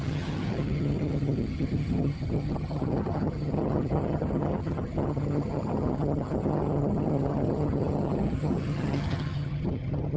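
Wind buffeting the microphone during a ride: a loud, steady rumble.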